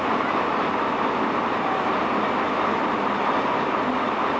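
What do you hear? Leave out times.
Steady engine and cab noise heard from inside a truck cab as it creeps along at low speed.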